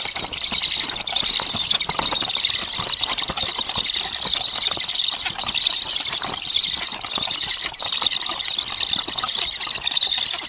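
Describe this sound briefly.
Juvenile black storks begging for food from a parent at the nest: a continuous high, hissing begging chorus mixed with wing-flapping.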